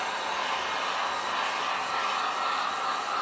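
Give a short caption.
Handheld electric heat gun blowing steadily.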